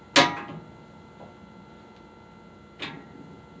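Quick-corner hand tool turning the quick nut a quarter turn clockwise on its threaded post to tighten a loose quick corner: a sharp click with a short ring about half a second in, then a smaller click about three seconds in.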